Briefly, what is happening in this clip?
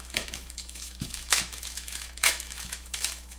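Plastic packaging crinkling and rustling in a string of short bursts as a graded trading card in a clear plastic slab is unwrapped by hand. Low electrical hum underneath.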